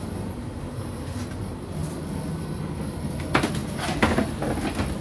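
Plastic laundry basket being picked up and handled, knocking and clattering three or four times about three and a half seconds in, over a steady low machine hum.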